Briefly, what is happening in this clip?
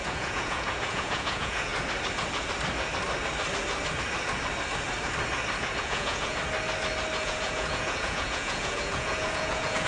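Strasburg Rail Road No. 90, a 2-10-0 steam locomotive, and its train running.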